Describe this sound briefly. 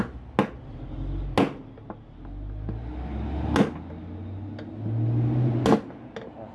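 Hammer blows on a metal punch set against a washing-machine drum's hub bearing.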